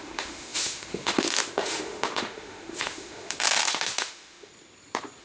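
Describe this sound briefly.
Fireworks going off: irregular sharp pops and bangs.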